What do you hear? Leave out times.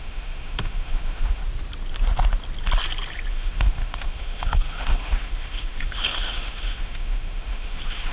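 Kayak paddle strokes through shallow water among reeds: splashing and dripping water, reed stems brushing the plastic hull, and scattered knocks and clicks.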